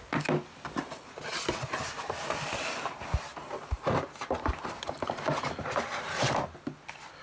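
A software box and its manuals being handled: a sharp knock about half a second in, a stretch of rustling paper and cardboard, then a run of small clicks and taps.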